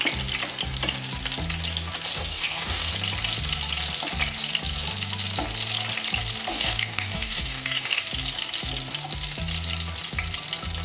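Pork sticks deep-frying in hot coconut oil, a steady sizzle, with short scrapes and clinks of a metal wire skimmer and spatula against the pan as the pieces are lifted out: the pork is crisp and done.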